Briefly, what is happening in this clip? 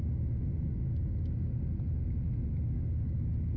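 Jet airliner's turbofan engines at takeoff thrust, heard from inside the cabin during lift-off and the climb out: a loud, steady low rumble with a faint high whine above it.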